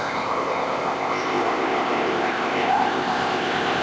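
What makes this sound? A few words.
train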